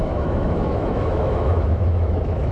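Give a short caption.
Expedition Everest roller coaster train climbing its lift hill: a steady low rumble.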